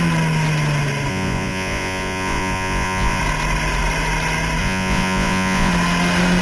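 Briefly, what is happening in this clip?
Skip Barber formula race car's engine heard from onboard, held at high revs with its pitch climbing slowly.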